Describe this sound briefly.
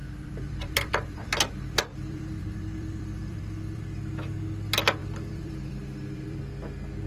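Steel 16 mm combination wrench clinking against a bolt and nut while tightening a tailgate ball-joint stud: a dozen or so sharp metallic clicks at irregular intervals, over a steady low mechanical hum.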